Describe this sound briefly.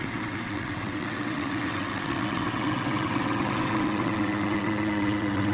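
Rans S-10 light aircraft's propeller engine running as it taxis on grass.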